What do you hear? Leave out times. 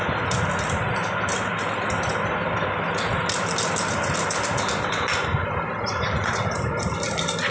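A knife cutting through baked poda pitha on a steel plate.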